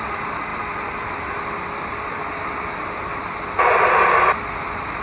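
Steady background hiss, with one short burst of louder hiss lasting under a second about four seconds in.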